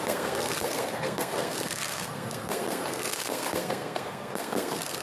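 Firecrackers going off in irregular sharp bangs, some in quick pairs, over a steady background hiss.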